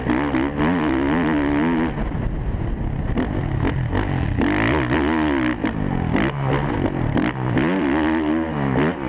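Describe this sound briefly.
Motocross dirt bike engine revving up and falling off again and again as the rider accelerates, shifts and rolls off around the track, heard from a helmet-mounted camera.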